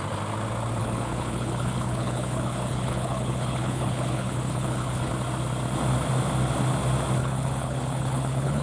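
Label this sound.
gyrocopter engine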